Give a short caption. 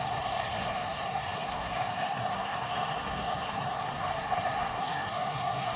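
Hand-held gas blowtorch.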